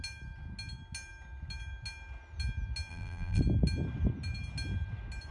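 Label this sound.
crossing bell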